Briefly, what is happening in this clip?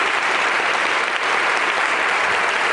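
A brief hush as the last chord dies away.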